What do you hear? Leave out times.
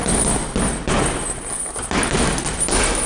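Boxing gloves punching a heavy bag.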